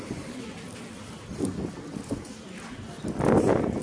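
Rustling handling noise from a phone carried while walking, with a louder rustle about three and a half seconds in.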